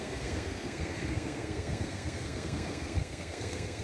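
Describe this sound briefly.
Ocean surf breaking and washing over rocks in repeated surges, with wind buffeting the microphone.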